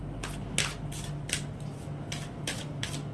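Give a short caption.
A deck of oracle cards being shuffled by hand.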